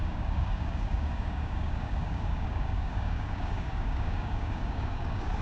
Saint-Pierre-du-Vauvray, France - Boat
A boat is passing by on the Seine river. It's the Excellence Royal, a tourist boat coming from Basel.